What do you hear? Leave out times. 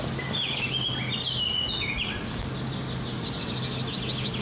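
Outdoor summer ambience of small birds chirping and singing, with short calls and fast trills throughout.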